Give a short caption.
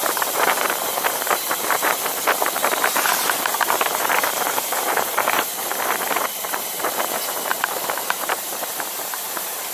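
Road noise heard from a small motorbike on the move through traffic: a steady rushing hiss with many short clicks and rattles throughout.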